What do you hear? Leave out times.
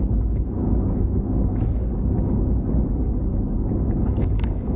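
Car driving along a mountain road, heard through an in-car camera: steady engine and tyre rumble.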